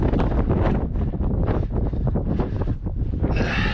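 Wind buffeting the camera microphone on an exposed rocky ridge: a loud, constant low rumble with gusty crackle, and a brief brighter hiss near the end.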